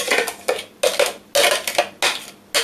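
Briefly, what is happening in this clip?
A kitchen utensil scraping and clicking against a plastic food processor bowl as thick strawberry-cream ice-cream mixture is emptied into a plastic freezer container.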